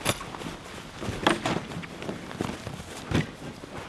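Scattered knocks and rustles of a person moving about among a pile of camping gear, with about a dozen irregular sharp knocks.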